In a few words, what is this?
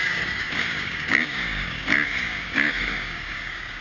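dirt bike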